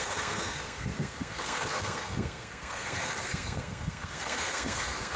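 Fast-running floodwater rushing and splashing along a grassy riverbank, swelling and easing in surges. Wind buffets the microphone with low thumps.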